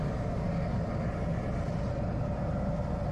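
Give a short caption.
High-pressure drain jetter running, with water jetting through the drain line.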